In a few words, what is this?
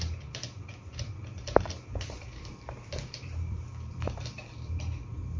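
puppy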